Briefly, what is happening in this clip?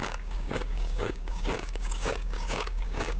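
Hard crushed ice being bitten and chewed: a dense, continuous run of sharp crunches.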